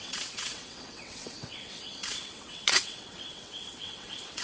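Rainforest background: a steady high hiss of insects with faint bird calls, broken by a few sharp clicks, the loudest about three seconds in.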